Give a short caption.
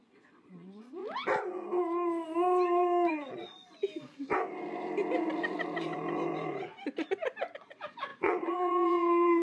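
Alaskan Malamute howling in long, wavering held calls.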